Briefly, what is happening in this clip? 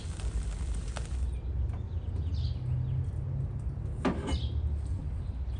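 A knife cutting into a spit-roasted fish beside glowing charcoal, with light crackling from the embers and a couple of sharp knocks.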